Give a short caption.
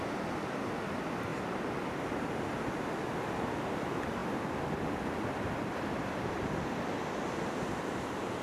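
Ocean surf breaking on a sandy beach.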